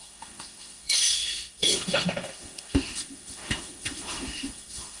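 Stainless-steel spoon and bowls clinking and clattering: a sharp clink about a second in, a second just under a second later, then a few lighter taps.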